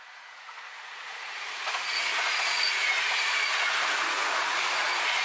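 NS InterCity train passing at speed over a level crossing. A rushing noise builds, jumps sharply about one and a half seconds in as the train reaches the crossing, then holds as a loud steady rush of wheels on rail with a thin, high squealing ring over it.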